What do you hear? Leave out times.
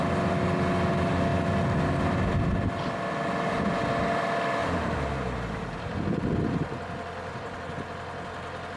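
Kubota DC-105X combine harvester running.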